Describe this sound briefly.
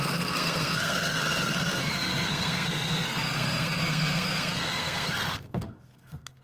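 Power drill spinning a hole saw through exterior wall siding and sheathing: a steady motor hum with a high whine from the cutting.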